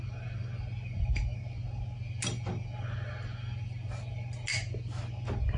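Alliance Designs Slim Pickens button-lock flipper knife being flipped open and snapped shut in the hand: several sharp metallic clicks of the blade locking and closing. The loudest clicks come at the start and about four and a half seconds in.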